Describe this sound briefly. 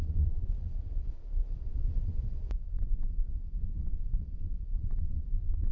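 A pitching wedge striking a golf ball off fairway turf.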